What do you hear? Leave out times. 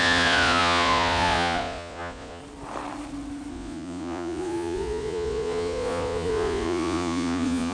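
Wind howling: a whistling tone that slowly rises and falls over a hiss.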